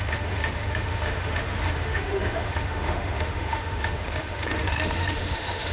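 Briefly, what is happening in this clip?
Belarus 825 tractor's diesel engine running steadily under load as it pulls a loaded cassava trailer away along a dirt track, with a light rattle.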